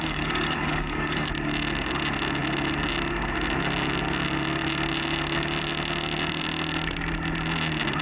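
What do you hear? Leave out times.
Motorcycle engine running steadily under way, its pitch dipping and rising a few times as the throttle eases and opens.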